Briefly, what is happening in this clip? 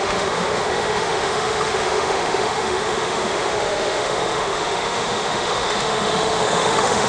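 Hornby HM7000 sound decoder playing a class 50 diesel's English Electric V16 engine through the model locomotive's small speaker.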